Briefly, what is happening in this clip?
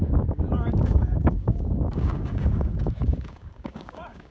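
Close rustling, knocking and crunching of snow and slush as a fishing line is hauled by hand up through an ice hole beside a tip-up, over a low rumble of handling noise on the microphone.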